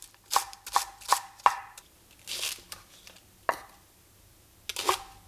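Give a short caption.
Kitchen knife chopping green garlic on a wooden cutting board.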